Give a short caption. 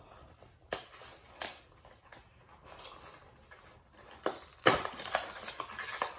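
A small cardboard skincare box being opened and handled.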